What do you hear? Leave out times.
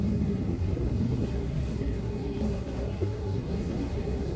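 Intermodal freight cars loaded with containers and trailers rolling steadily past: a continuous rumble of steel wheels on rail.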